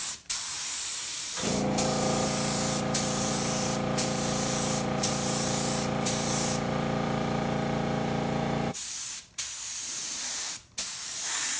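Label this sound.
spray gun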